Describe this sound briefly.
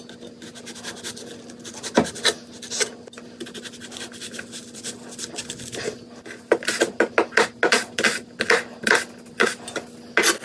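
Chinese cleaver chopping shallots on a wooden cutting board.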